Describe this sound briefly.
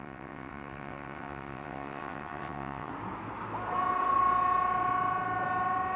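Swedish outdoor civil-defence warning siren sounding its "Important Public Announcement" test signal.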